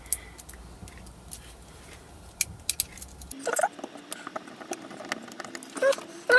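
Small metal robot-arm parts, bolts and a screwdriver being handled: scattered light clicks and taps. From about three and a half seconds in come a few short squeaky sounds, the strongest near the end.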